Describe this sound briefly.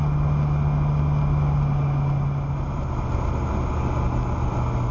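Bristell ultralight's piston engine and propeller droning steadily over wind noise, heard from inside the cockpit.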